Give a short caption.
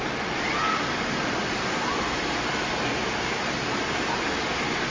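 Steady faint hiss of room tone, with no distinct event.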